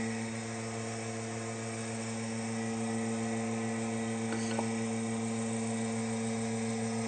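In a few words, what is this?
vacuum pump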